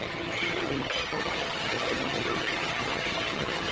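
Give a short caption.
A spatula stirs and scrapes a simmering hot bacon dressing, thickening with cornstarch, in a stone-coated frying pan.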